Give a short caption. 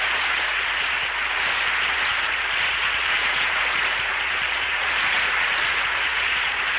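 Studio audience applauding steadily, a dense even clatter of many hands, heard through a band-limited 1950s radio transcription.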